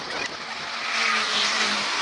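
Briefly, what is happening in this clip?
Road traffic passing close by: motor engines whining up and down in pitch as vehicles go past, over a steady rush of wind and road noise.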